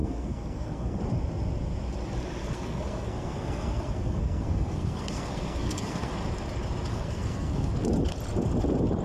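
Wind buffeting the microphone as a steady low rumble, with stronger gusts just after the start and twice near the end.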